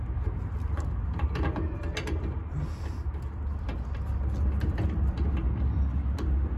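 Light, scattered metallic clicks and scrapes of a brass refrigerant gauge-hose fitting being threaded by hand onto an air conditioner's high-side service port, over a steady low hum.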